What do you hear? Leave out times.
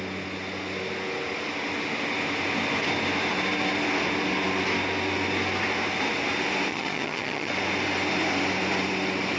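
Woodworking machinery in a finger-jointing plant running with a steady hum and noise.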